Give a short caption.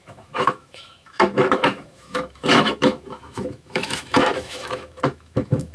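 Hard plastic pieces of a Shopkins Happy Places dollhouse clicking, knocking and scraping against each other as a teal plastic part is worked onto the yellow base without snapping into place. The sounds come as an irregular run of short clicks and a few longer scrapes.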